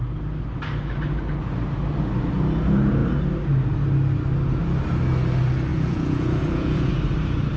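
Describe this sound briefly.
City street traffic.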